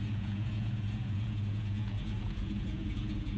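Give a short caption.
A car engine idling steadily, a low, even rumble with no revving.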